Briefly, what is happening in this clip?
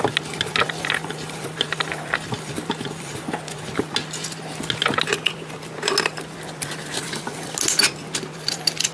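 Hand tools clinking and knocking on the metal parts of an air compressor as a bearing puller is worked with a wrench and parts are handled, in irregular clicks and taps.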